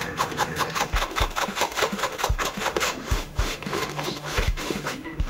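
A utensil stirring thick, foamy slime of dough, water and shaving foam in a bowl, making a rapid, even run of small wet clicks and squishes as the mix thickens.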